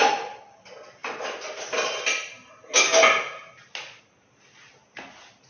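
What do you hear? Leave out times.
A metal spoon scraping and clinking against a stainless steel bowl in intermittent strokes.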